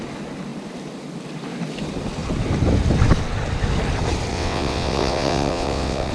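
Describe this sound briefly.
Sea surf washing against rocks, with wind buffeting the microphone.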